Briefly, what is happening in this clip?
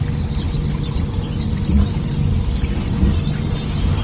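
A boat's engine running with a low, steady drone, water trickling and splashing along the hull.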